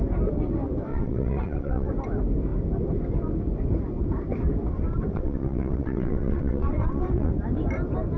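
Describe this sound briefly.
Indistinct background voices over a steady low rumble.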